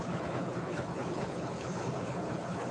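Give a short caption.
A train running, a steady loud noise with no pauses.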